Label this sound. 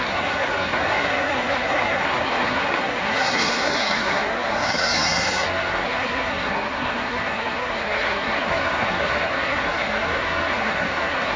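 vehicle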